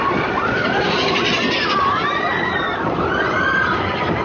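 Mine-train roller coaster running along its track, heard from on board: a steady loud rumble and rattle, with high squeals rising and falling over it.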